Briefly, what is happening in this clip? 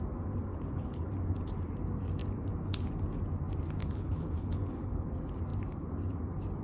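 Small sharp clicks and scrapes as latex-gloved fingers twist and work apart the plastic eyepiece barrel of a compact Bushnell binocular.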